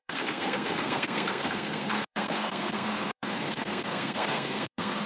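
CNC brush tufting machine running: a rapid, continuous mechanical clatter over a steady hum. The sound drops out for an instant several times.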